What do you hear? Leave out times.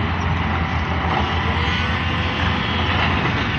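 Diesel engines of heavy dump trucks and excavators running.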